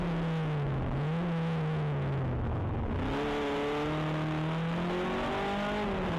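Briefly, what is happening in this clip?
Škoda Felicia 1.4-litre four-cylinder engine heard from inside the car, driven hard.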